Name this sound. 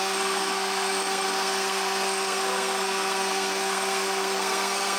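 machine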